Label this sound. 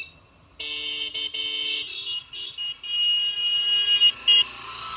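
vehicle horn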